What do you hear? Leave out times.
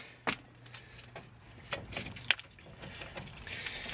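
Rusted front wheel hub on a Dodge Ram 2500 being rocked and pulled by hand, metal scraping and clunking as it works loose.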